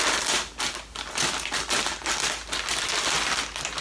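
Packaging crinkling and rustling in irregular bursts as a folded beach towel is handled and unwrapped, loudest about half a second in.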